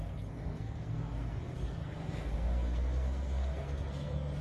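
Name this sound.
truck engine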